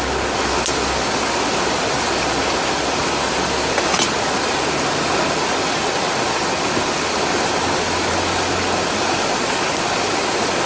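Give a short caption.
Steady rush of a rocky mountain stream with a wood campfire burning. Two sharp pops crackle from the burning logs.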